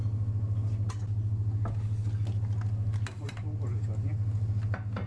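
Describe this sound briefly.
A metal utensil scrapes and clinks against a wok and a plate as stir-fried noodles and sauced seafood are served, with scattered sharp clinks. Under it runs a steady low hum from kitchen equipment.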